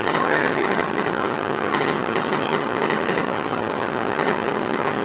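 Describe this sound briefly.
Madrid Cercanías electric commuter train running at speed, heard from inside the carriage: a steady rumble of wheels on rail with scattered faint clicks.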